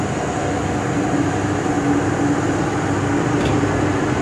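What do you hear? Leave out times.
Steady rushing of the fast-flowing, flooded Orange River, with a steady low hum running through it, growing gradually louder.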